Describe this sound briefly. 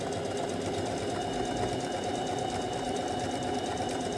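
Singer Facilita Pro household sewing machine running steadily under the foot pedal, stitching a buttonhole with its automatic buttonhole foot.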